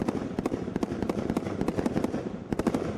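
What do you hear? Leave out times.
Cat 3 combination Roman candle barrage (metal cage cake) firing, with rapid volleys of shots and crackling star bursts coming in surges.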